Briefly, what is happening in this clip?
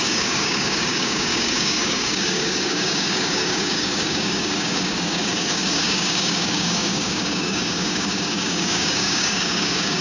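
Jet noise from an Airbus A330-900neo airliner during pushback: a steady, loud rumble with a faint high whine over it, unchanging throughout.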